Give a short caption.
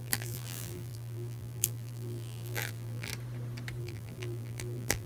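Lego plastic pieces clicking and tapping as figures are pressed onto a built set: four sharper clicks with lighter ticks between them. A steady low hum runs underneath.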